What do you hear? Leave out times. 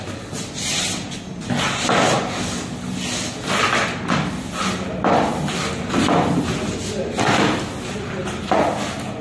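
Broom sweeping a tiled floor.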